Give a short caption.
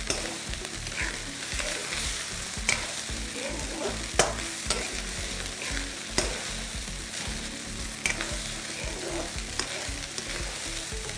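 Stir-frying in a wok: boiled rice is tipped onto sizzling vegetables and turned with a spatula. The frying hiss is steady under repeated scrapes and taps of the spatula against the pan.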